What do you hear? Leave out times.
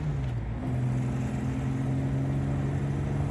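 Jaguar E-Type engine heard from inside the car, accelerating through the gears.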